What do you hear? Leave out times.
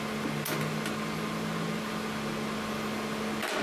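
A thin sheet-metal cover is lifted off an IBM z9 mainframe processor book and handled, giving four sharp metallic clicks.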